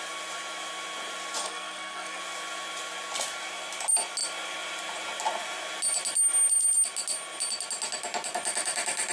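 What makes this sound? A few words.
chipping hammer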